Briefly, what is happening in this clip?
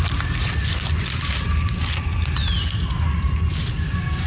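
Dry leaf litter crackling and rustling in short clicks as a baby macaque moves on it, over a steady low rumble.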